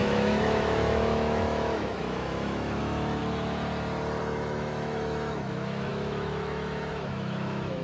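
Nissan Patrol 4x4's engine revved hard at full throttle while its tyres spin through mud, the pitch climbing, dipping and climbing again several times before the engine drops back near the end.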